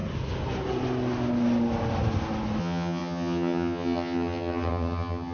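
Cessna SkyCourier twin turboprop (Pratt & Whitney PT6A engines) flying past low. Its propeller and engine drone drops in pitch as it goes by, then eases off.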